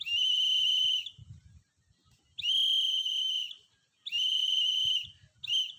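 Scout whistle blown in Morse code: a long blast, a pause, then two long blasts followed by two short ones, the last dash of Y and then the letter Z (dash-dash-dot-dot). Each blast is a steady high whistle tone.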